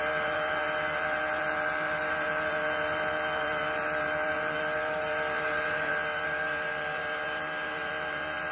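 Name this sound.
fire pump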